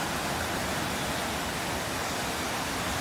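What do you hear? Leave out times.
Heavy rain pouring down steadily: an even, unbroken hiss.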